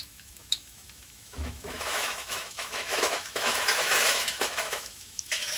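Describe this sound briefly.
Breaded shrimp deep-frying in hot oil: a steady sizzle peppered with small crackles and pops.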